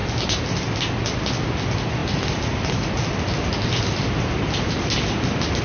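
Steady heavy rain falling on pavement outside an open garage door: an even hiss with many single drops heard as sharp clicks.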